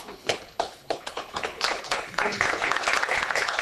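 Applause from a roomful of people: a few scattered claps at first, building to steady clapping about halfway in.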